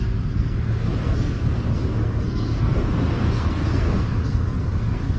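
Steady low rumble of wind on the microphone and surf on the beach, with a few faint high chirps now and then.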